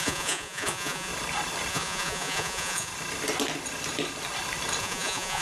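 Two cats eating from metal bowls: scattered small clicks and ticks over a steady hiss.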